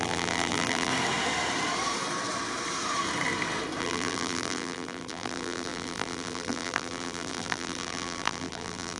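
Lada Niva (VAZ-2121) off-roader's engine running as the car is winched up a steep muddy slope, the engine sound fading after a few seconds. From about six seconds in, a string of sharp clicks at irregular intervals, roughly one or two a second.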